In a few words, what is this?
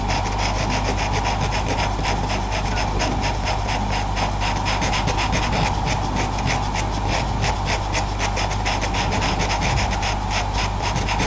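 pastel pencil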